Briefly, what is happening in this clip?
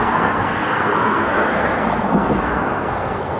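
Road traffic passing close by.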